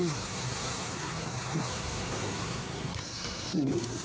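Small petrol engine of a walk-behind apple-picking machine running steadily with a low hum. A short word is spoken near the end.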